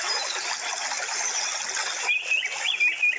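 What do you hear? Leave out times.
Nature ambience.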